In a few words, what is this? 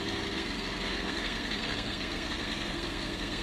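car engine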